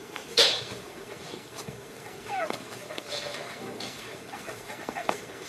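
French bulldog puppies whimpering and squeaking in short cries that fall in pitch, several over the last few seconds. Just under half a second in there is one short, sharp, loud sound.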